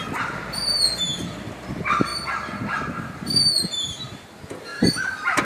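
A dog barking a few times.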